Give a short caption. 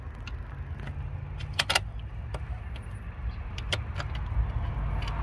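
Scattered light metal clicks and taps as a throttle cable bracket and stud are handled and fitted by hand in an engine bay.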